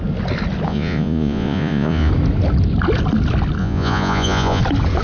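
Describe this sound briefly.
Fishing gear being handled aboard a plastic kayak: scattered knocks, clicks and rustles against the hull and deck, over a low rumble of wind on the microphone.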